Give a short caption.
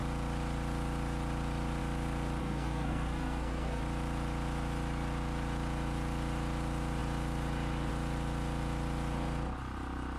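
Gas engine of a Harbor Freight 2500 PSI pressure washer (160 cc) running steadily.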